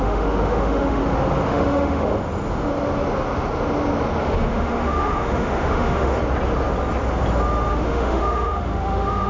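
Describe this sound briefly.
Heavy diesel engine of a loaded Hyundai dump truck running with a steady rumble.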